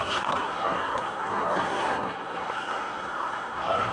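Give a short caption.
Ice hockey play from the skater's helmet: a steady scrape of skate blades on ice with sharp clacks of sticks and puck scattered through.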